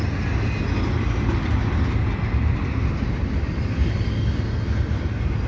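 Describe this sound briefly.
Intermodal freight train passing close by.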